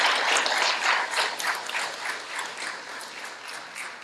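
An audience applauds the end of a speech. The clapping is dense at first, then thins to scattered claps and dies away.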